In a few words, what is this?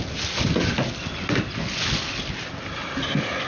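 hacksaw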